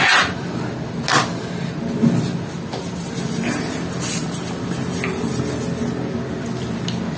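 Two sharp clicks about a second apart: a kitchen knife knocking against the pastry board as dough is cut and the knife set down, then faint room tone.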